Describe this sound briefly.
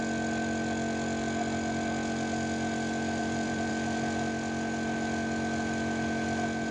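Air compressor motor running steadily under the continuous air hiss of a spray gun spraying PU sealer.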